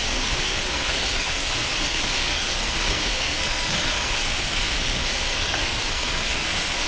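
Pork slices sizzling on a hot tabletop griddle, a steady even hiss.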